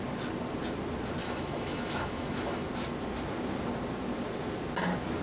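Felt-tip marker writing on paper in short strokes, then a single sharp knock about four and a half seconds in.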